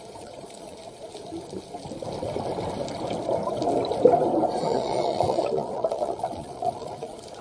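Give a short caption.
Scuba breathing through a regulator underwater.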